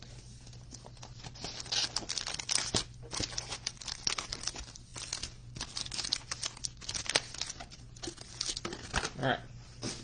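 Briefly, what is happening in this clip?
Plastic shrink wrap tearing and crinkling as a trading-card box is opened, with irregular crackles and small clicks as the cardboard and the wrapped packs inside are handled.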